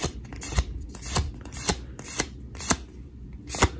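Pokémon trading cards being flicked one at a time from the front of a hand-held stack to the back, each card giving a short paper snap, about twice a second.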